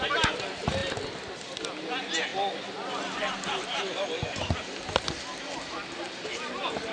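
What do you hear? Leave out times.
Footballers shouting to one another across an open pitch, with a few sharp thuds of the ball being kicked.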